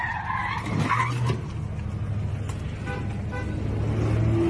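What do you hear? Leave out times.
Car tyres screeching under hard wheelspin as a sedan spins donuts, with the engine running hard underneath.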